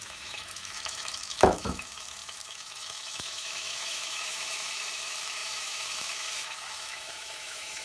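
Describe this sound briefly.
Water poured into a pot of hot oil, whole spices and basmati rice, hissing and sizzling.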